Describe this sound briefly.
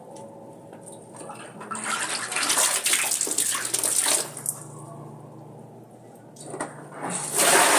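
Laundry being rinsed by hand in plastic tubs of soapy water: clothes sloshed, lifted and wrung.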